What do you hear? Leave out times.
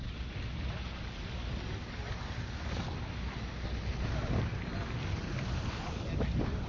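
Wind buffeting the camera's microphone on a boat at sea, a steady low rumble with seawater washing along the hull.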